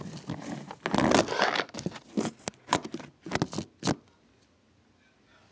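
Phone being handled close to its microphone: a string of knocks and rubbing for about four seconds, then it goes quiet.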